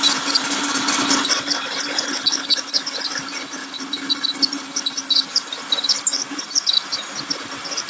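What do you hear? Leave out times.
Makita trim router spindle on a CNC machine running steadily with a low hum while its bit carves and pecks dot holes into a cedar board, giving a rapid run of high ticks and chirps. The footage is sped up, so the cutting sounds come fast and high.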